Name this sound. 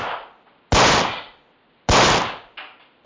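gunshot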